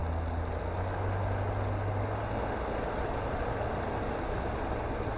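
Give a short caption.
The Rotax 912 engine and propeller of a Czech Sport Aircraft PS28 Cruiser light aircraft, heard from inside the cabin while taxiing. The engine runs steadily.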